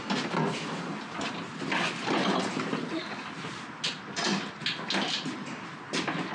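Irregular knocks, clunks and thumps on a wooden trailer deck as a Toro TurfMaster 30 walk-behind mower is rolled onto it and set in place.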